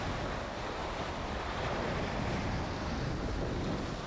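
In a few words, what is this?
wind and surf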